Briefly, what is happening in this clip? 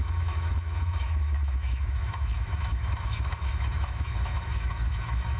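Off-road buggy's engine running with a loud, steady low rumble, heard from a camera mounted under the rear axle.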